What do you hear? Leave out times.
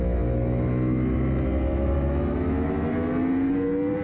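Yamaha R1 sport bike's crossplane inline-four under hard acceleration at wide-open throttle, its pitch climbing steadily.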